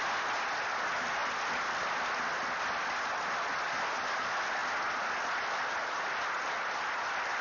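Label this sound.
applause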